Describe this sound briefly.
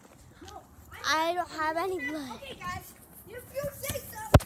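A child's high voice calling out with a wavering pitch.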